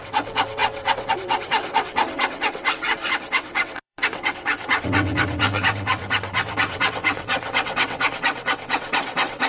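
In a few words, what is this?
handsaw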